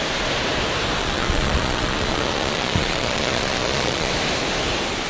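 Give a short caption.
Atlantic surf.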